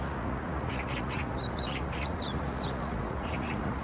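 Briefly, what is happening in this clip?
Small birds chirping faintly in short clusters of quick high chirps, over a quiet steady hiss.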